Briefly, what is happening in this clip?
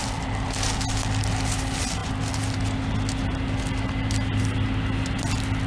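Footsteps crunching over dry soybean stubble and leaf litter, with scattered clicks and crackles, over the steady low drone of IH combines running in the field.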